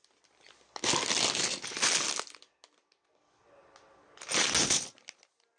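Plastic Lego parts bag crinkling as it is handled, in two bursts: a longer one of about a second and a half, then a shorter one near the end.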